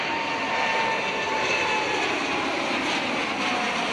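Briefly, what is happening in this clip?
Boeing 787-9's twin turbofan engines at climb power as the jet passes overhead just after takeoff.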